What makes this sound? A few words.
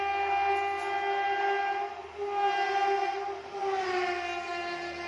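train horn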